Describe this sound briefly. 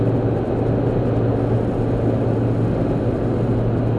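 Car cabin noise at freeway speed: steady tyre and road rumble with a constant low engine drone underneath.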